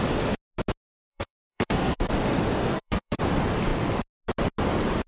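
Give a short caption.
Loud, even rushing of water pouring through sluice gates and flowing fast along a canal. The noise cuts out abruptly to dead silence many times.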